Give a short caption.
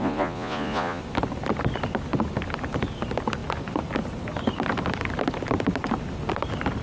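Raindrops tapping close to the microphone: irregular sharp ticks of varying loudness over a light hiss.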